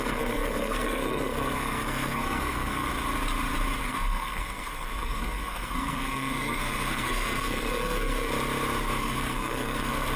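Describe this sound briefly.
Dirt bike engine running as the bike is ridden, its note rising and falling repeatedly.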